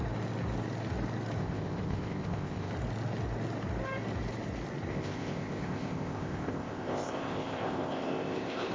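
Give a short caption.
Motorbike running on the road.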